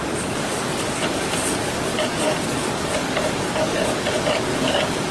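Kokuyo mechanical pencil writing on planner paper: faint, irregular scratching of the lead as a word is written out in cursive.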